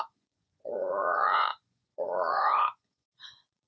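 A woman's voice imitating a frog's croak three times, each call about a second long and sweeping up in pitch at the end.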